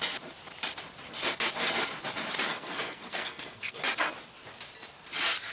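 Irregular clicks, rattles and scrapes of metal and plastic parts as the seat box top panel of a Cub Cadet RZT zero-turn mower is worked loose by hand, with a longer run of scraping about a second in.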